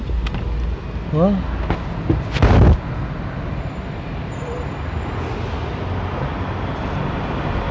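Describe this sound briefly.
Car driving, heard from inside the cabin.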